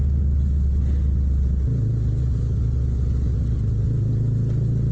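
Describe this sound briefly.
Yamaha MT-07's 689 cc parallel-twin engine running under way. Its note holds steady.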